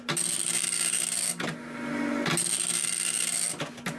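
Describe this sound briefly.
Dot matrix printer printing in near letter quality mode.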